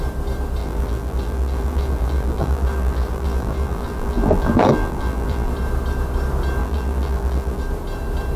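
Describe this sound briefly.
Railroad grade-crossing warning bell ringing steadily over a low rumble. A single sharp knock.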